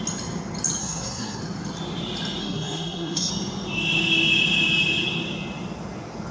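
Distilled water poured from a plastic beaker into the narrow neck of a 100 ml volumetric flask, trickling and splashing as the flask fills. It is loudest about three and a half to five and a half seconds in, over a steady low hum.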